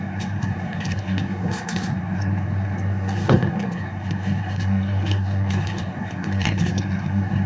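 Hands handling kraft-paper cones and ribbon on a tabletop: faint rustling and light touches over a steady low hum, with one sharp tap about three seconds in.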